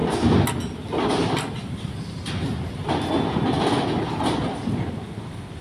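Cars driving off a ferry, engines running at low speed, with irregular clanks and rattles as they pass.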